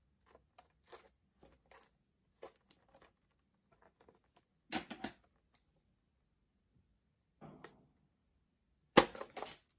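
Slime-filled rubber balloons squeezed and handled, giving a string of short rubbery squeaks and crackles. Near the end a balloon is cut open with scissors: the loudest moment, a sharp snap of splitting rubber and the thick white filling splatting out.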